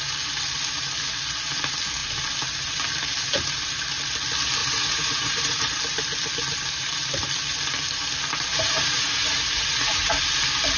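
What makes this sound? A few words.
frying food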